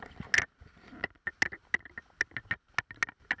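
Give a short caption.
Footsteps and knocks on a handheld GoPro while walking on a paved path.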